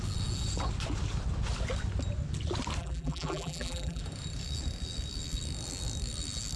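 A hooked fish being reeled in on a spinning reel: the reel cranking, with a few sharp splashes as the fish thrashes at the surface, over a steady low wind rumble on the microphone.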